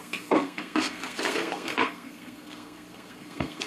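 Sticky hand toys smacking and knocking on a wooden tabletop: a few separate sharp smacks, the loudest about half a second in, then others about one and two seconds in and a quick pair near the end.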